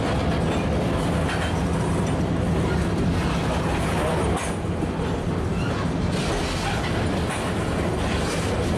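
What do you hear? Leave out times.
Freight train of covered hopper cars rolling past close by, steel wheels clacking over the rail joints in an uneven series of knocks.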